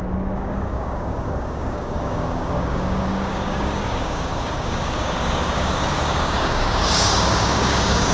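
Low steady rumble of a car idling at a traffic light amid passing traffic. About seven seconds in it grows louder and a hiss of wind and road noise comes in as the car pulls away.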